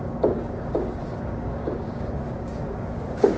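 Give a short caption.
Pen on a whiteboard as digits are written, about seven short taps and strokes at uneven intervals, over a faint steady room hum.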